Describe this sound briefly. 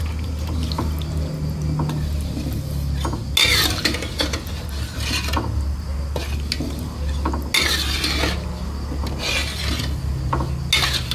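Metal spatula stirring coconut-milk curry in a large metal wok, scraping through the sauce and across the pan.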